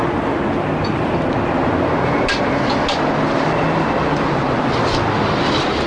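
Steady outdoor street ambience, a low even rumble like distant traffic, with two sharp clicks about half a second apart midway.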